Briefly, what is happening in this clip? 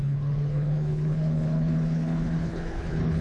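Spec Miata race car's four-cylinder engine running hard on track, heard from inside the caged cabin.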